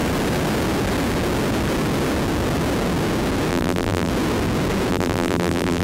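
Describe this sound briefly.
Loud, steady rush of air over a coasting sounding rocket's onboard camera microphone after engine burnout.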